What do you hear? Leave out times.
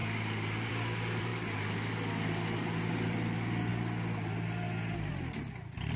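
Kubota compact tractor's diesel engine running steadily under load while its rotary tiller churns a muddy paddy field.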